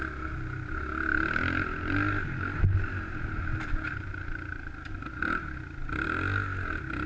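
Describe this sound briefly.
Honda XR100R dirt bike's small four-stroke single-cylinder engine running under way.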